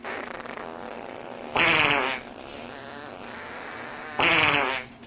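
A cat growling with a steady low rasp, rising twice into louder, wavering yowls.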